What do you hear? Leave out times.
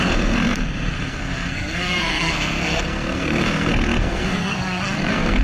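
Motocross dirt bike engine heard close from the rider's helmet, revving up and falling back over and over as it is ridden hard round the track.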